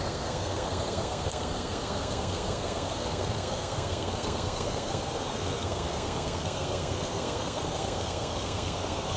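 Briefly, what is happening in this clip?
Steady rush of creek water pouring over a low concrete dam spillway.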